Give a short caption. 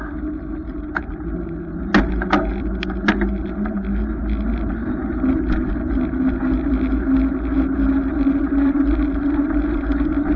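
Riding noise from a bicycle-mounted camera: a deep wind and road rumble.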